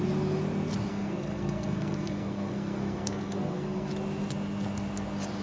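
A few light metallic clicks as a motorcycle foot peg's small parts (coil spring, pivot pin, washers) are handled and fitted together, over a steady low hum.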